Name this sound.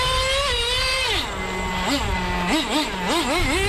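nitro RC car engine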